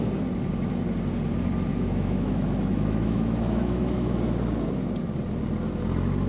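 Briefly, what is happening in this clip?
JCB 3DX backhoe loader's diesel engine running loud and close while the machine works, its revs rising and falling.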